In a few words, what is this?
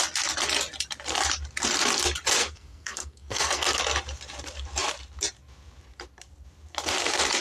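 paper bag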